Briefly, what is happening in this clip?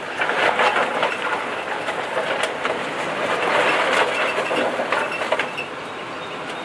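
A lowered Infiniti Q45 rolling slowly over gravel, its tyres crunching the stones.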